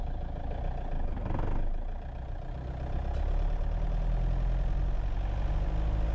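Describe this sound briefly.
A vehicle being driven: a steady low engine and road rumble.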